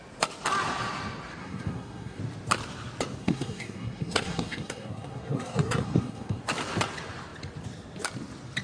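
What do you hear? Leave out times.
Badminton rally: a series of sharp racket strikes on the shuttlecock at uneven spacing, with brief shoe squeaks on the court floor and a low arena background.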